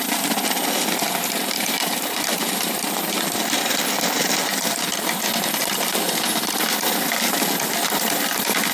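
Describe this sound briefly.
Several Hexbug Nano vibrating robots buzzing as they run, their tiny vibration motors making a steady rattling hum. Many small clicks come from the bugs knocking against each other and the walls of a clear plastic hexagonal arena.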